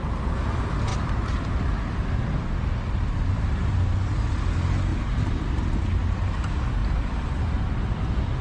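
Steady city road traffic: a continuous rumble of cars passing, heaviest in the low end.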